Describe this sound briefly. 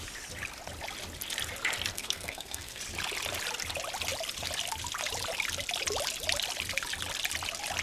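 Water splashing and sloshing in a galvanized metal tub as a fully clothed person in boots moves about in it.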